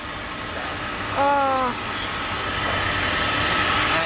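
Jet airliner engine noise across the airport: a steady rushing noise with a thin high whine, growing louder over the second half. A short hummed vocal sound comes about one and a half seconds in.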